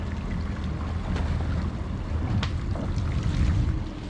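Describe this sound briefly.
Cast net being hauled up out of the water over a boat's side: water splashing and dripping, with a few sharp slaps and knocks. Under it runs a steady low hum from the boat's Mercury outboards idling.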